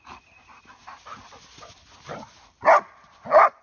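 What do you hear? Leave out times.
Dobermans and Dogo Argentinos in rough play.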